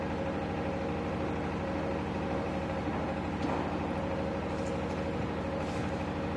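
Steady, unchanging hum of an idling engine, with a few faint light clicks.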